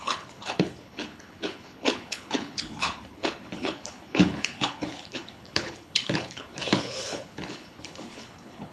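Close-miked eating sounds: chewing and wet mouth clicks, irregular and several a second, with fingers squishing rice mixed with egg curry.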